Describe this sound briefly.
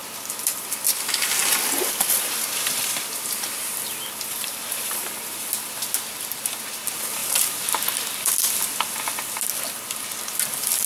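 African elephant feeding in thick bush: leaves and twigs rustle, crackle and snap as it pulls at branches with its trunk. The crackles come irregularly.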